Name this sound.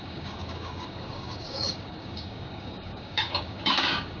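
mixing bowl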